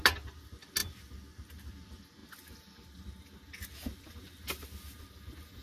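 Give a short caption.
Ham frying in a skillet on a propane camp stove, over a low steady burner rumble.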